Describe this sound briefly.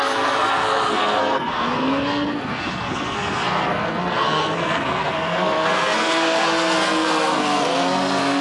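Drift cars sliding on track, among them a 1996 BMW 528i E39. The engines rev hard, their pitch rising and falling again and again, over a continuous hiss of tyres squealing and skidding.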